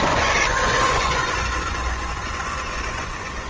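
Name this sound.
RC car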